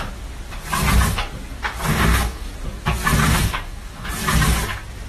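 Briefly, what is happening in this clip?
Paint roller loaded with stone-fleck coating being rolled back and forth across a laminate countertop.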